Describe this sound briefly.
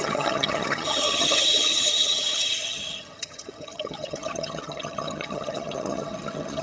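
Scuba diver breathing through a regulator underwater.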